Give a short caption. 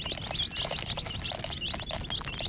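A brood of baby chicks peeping continuously, many short high-pitched peeps overlapping with no break.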